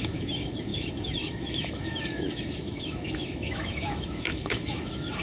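Wind rumbling on the microphone, with faint bird calls in the background and two sharp clicks close together near the end.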